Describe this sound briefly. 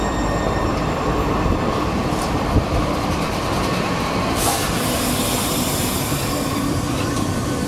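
Long multi-car light-rail tram rolling past at close range, a steady rumble of steel wheels on street track.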